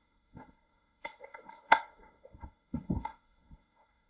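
AA batteries being pressed into the plastic battery holder of a mini DC air cooler and the unit handled: a few scattered clicks and knocks, the sharpest just under two seconds in.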